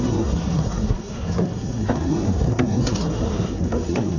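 Boat engine running steadily at sea, with wind buffeting the microphone; a few short, light clicks sound over it.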